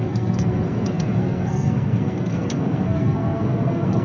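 A steady engine-like hum with scattered sharp clicks and taps.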